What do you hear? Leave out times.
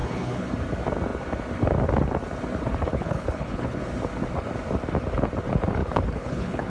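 Monterey 180 motorboat's engine running steadily under way, with wind on the microphone and rushing water that swells in louder surges several times.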